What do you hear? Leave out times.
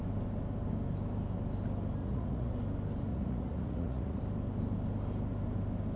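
A motor running steadily: an even, low drone with a constant hum.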